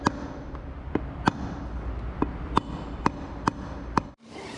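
A hammer gives about nine light, sharp taps on a flywheel adapter, seating it into the transmission's bell housing. The taps come unevenly, often in pairs, and stop abruptly about three and a half seconds in.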